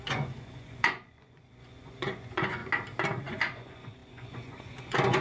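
Scattered sharp clicks and metallic clinks at a wood-fired steam boiler's firebox and ash pan door, with a quick cluster of them about five seconds in.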